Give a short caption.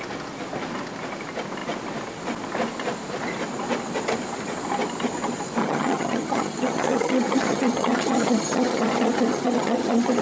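Narrow-gauge Hunslet quarry saddle-tank steam locomotive approaching and passing with its train.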